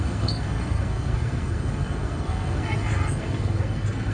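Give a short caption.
Traffic noise from a jam of trucks and cars: a steady low engine rumble, broken by vehicle horns honking.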